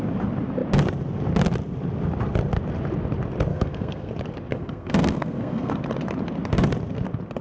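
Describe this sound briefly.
Aerial fireworks display: many sharp bangs of bursting shells at irregular intervals, sometimes several in quick succession, over a steady low rumble.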